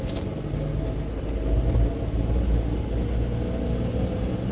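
A car driving slowly, heard from inside the cabin: a steady low rumble of engine and tyres that swells a little partway through.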